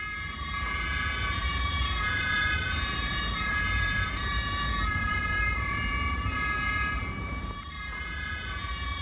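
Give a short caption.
Emergency-vehicle two-tone siren, its steady notes stepping back and forth between a high and a low pitch, with more than one siren overlapping over a low rumble.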